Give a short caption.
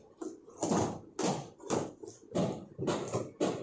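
Cardboard carton being cut open and its flaps pulled back.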